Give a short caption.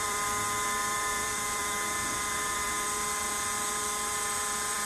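CNC router spindle whining steadily as its bit carves a foam block, several high tones held at a constant pitch.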